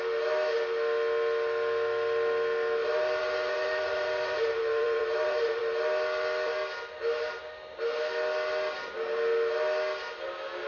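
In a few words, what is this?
steam whistle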